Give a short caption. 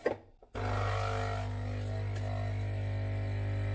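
A few clicks and knocks as a mug is set under a Nespresso capsule coffee machine.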